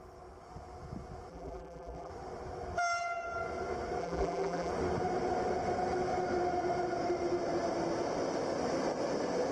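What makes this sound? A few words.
train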